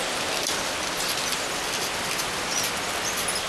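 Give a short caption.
Scissors cutting through printed paper: paper rustling and small scratchy ticks of the blades.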